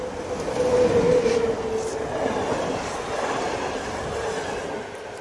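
PKP class EP07 electric locomotive and its passenger coaches passing at speed. The rush is loudest as the locomotive goes by about half a second in, and the coaches follow with a few wheel clacks over rail joints.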